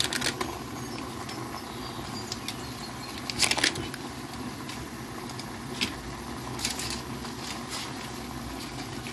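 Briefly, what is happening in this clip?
Minced garlic sizzling faintly in a hot pan, a steady hiss over a low hum, with a handful of short crackles and soft knocks as sticks of butter are dropped in.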